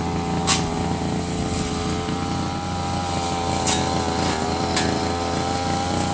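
A motor running steadily with a droning hum whose pitch wavers slightly, with a few faint clicks.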